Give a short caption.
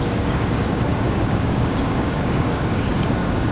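Steady low outdoor rumble, with faint short bird chirps scattered through it.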